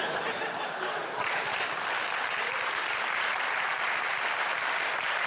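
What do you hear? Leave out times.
Studio audience applauding.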